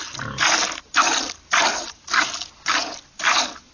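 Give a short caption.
Milk squirting from a cow's teats into a bucket as the cow is milked by hand.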